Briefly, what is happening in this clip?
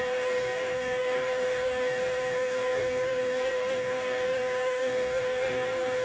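Racing sidecar outfit's 600 cc four-stroke engine running flat out at a steady high pitch, close to the onboard microphone, with wind rush.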